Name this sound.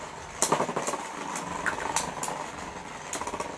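spinning top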